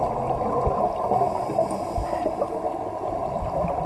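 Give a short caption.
Underwater ambience: a steady gurgling rush of scuba divers' exhaled bubbles, with faint hissing breaths and a few small clicks, heard through an underwater camera housing.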